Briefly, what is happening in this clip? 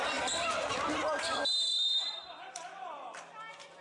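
A basketball bouncing on a hardwood gym floor, mixed with voices of players and spectators.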